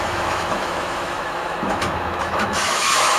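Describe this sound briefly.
Fully automatic pet-food bag-filling and sealing machine running, with a steady mechanical clatter. Several short bursts of air hiss from its pneumatic cylinders break through at uneven intervals.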